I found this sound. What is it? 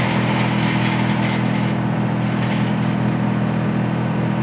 Soundscapes > Urban
Tree branches in a shredder. Recorded on phone.